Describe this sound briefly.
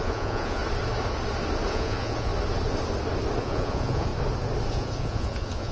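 Keihin-Tohoku Line E233-1000 series electric train heard from inside, braking into a station. A low rumble of wheels on rail is joined by a motor whine that falls in pitch as the train slows, and the whole sound grows quieter.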